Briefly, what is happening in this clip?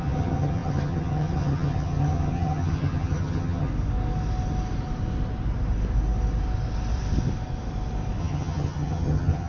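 Outdoor city ambience: a steady low rumble with no distinct events, and a faint thin tone that comes and goes.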